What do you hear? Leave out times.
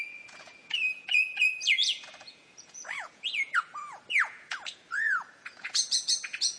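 Bird-of-paradise calling.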